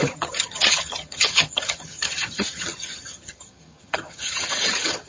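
Scattered light clicks and rustles of handling noise, with a denser rustling stretch about three and a half seconds in, over a faint steady low hum.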